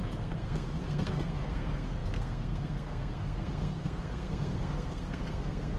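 Steady low rumble of a large, empty airport terminal hall's background noise, with faint ticks of footsteps now and then.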